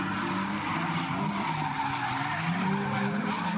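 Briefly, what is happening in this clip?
Drift cars' engines revving hard, rising and falling again and again, with tyres squealing as the cars slide sideways. More than one car is heard at once.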